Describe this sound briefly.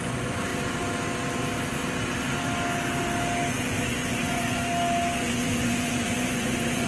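Colibri JETiger coolant-driven turbine spindle spinning at about 21,000 RPM while milling, over a steady hiss of high-pressure coolant spray. Several steady tones run through it, and one higher tone comes and goes in short spells.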